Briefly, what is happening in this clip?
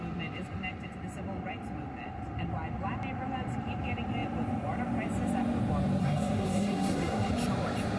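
Talk from a car radio, heard inside the cabin of a car travelling at freeway speed, over steady road and engine noise.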